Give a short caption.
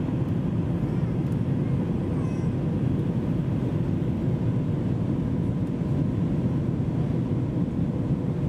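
Steady cabin noise of an Airbus A321-200 descending toward landing, heard from a window seat over the wing: a low, even roar of engines and airflow with a faint steady whine running through it.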